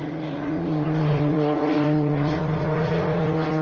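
Single-engine aerobatic propeller plane in flight, its piston engine and propeller giving one steady pitched note. For the first second or so the note blurs into a rougher noise, then it settles again.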